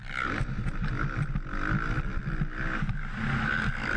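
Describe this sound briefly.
Motocross bike engine heard from a helmet-mounted camera as the rider races, revs rising and falling through the corners and straights.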